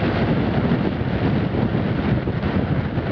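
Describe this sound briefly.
Force-6 wind buffeting the microphone: a loud, rough rumble that swells and eases, with the hiss of breaking surf mixed in.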